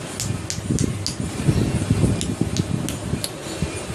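A series of light, irregular clicks, a few a second, over a low rumble of room noise.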